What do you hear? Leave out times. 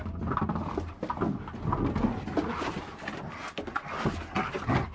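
Dog playing with a noise-making orange toy ball, mouthing it and pushing it around on wooden deck boards, with panting and a continuous, irregular run of knocks and rubbing.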